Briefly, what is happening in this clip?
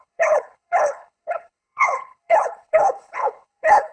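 Five-month-old English coonhound pup barking treed: short, sharp chop barks aimed up a tree, signalling that she has a raccoon treed. A few scattered barks open.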